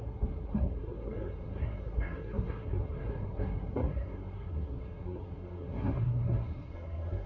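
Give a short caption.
Running noise inside a Tobu 10000-series electric train car.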